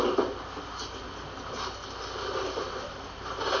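Brief scraping and rustling of cardboard as a small trailer tire on its wheel is pulled out of its box, loudest at the very start, then faint handling sounds.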